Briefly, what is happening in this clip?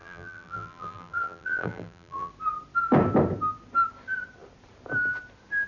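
A man whistling a tune, one clear note after another.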